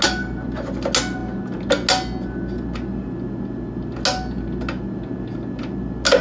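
Sharp mechanical clicks from the latch buttons and hinged tray doors of a metal three-bay 3.5-inch hot-swap drive enclosure being pressed and snapped: about six irregularly spaced clicks, two close together about one and a half seconds in and a double click near the end, some leaving a brief metallic ring.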